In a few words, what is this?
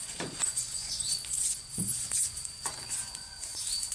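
tabletop taps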